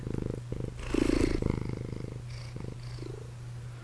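Domestic cat purring close to the microphone: a fast, pulsing low rumble with short breaks, louder for a moment about a second in.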